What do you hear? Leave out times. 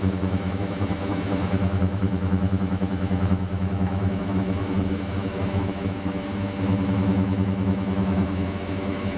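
Ultrasonic cleaning tank running with metal parts immersed: a steady electrical buzz with a high hiss over it.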